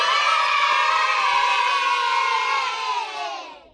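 A crowd of many voices cheering and shouting together. It starts suddenly and fades out over the last second.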